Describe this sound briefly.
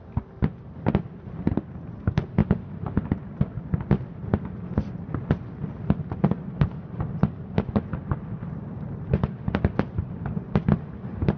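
Aerial fireworks display fired from barges: a dense barrage of shell bursts, many sharp bangs close together over a continuous low rumble.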